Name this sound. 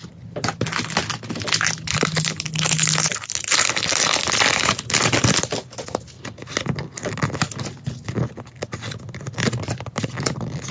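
card pack wrapper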